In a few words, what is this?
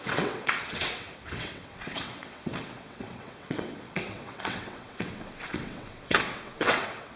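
footsteps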